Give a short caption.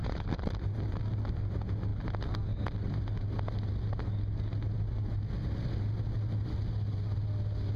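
Motorboat running steadily at speed across a river: a constant low engine drone under an even rush of wind and water.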